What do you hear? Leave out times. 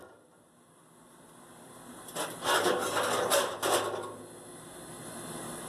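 Chicken and chorizo sizzling on a grill.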